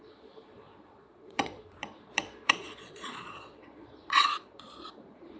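Knife cutting fresh green figs in half on an earthenware plate: four sharp clicks and a short scrape about one and a half seconds in, then two brief rasping strokes about four and a half seconds in.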